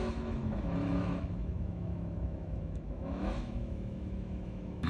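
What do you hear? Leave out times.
Straight-piped Aston Martin V8 Vantage V8, heard from inside the cabin.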